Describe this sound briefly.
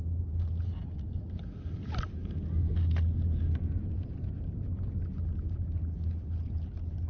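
A kayak under way.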